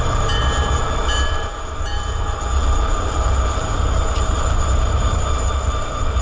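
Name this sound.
crossing bell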